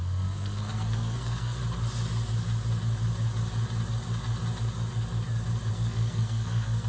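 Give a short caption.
Laverda M304 combine harvester running steadily, with its engine and unloading auger pouring grain into a trailer.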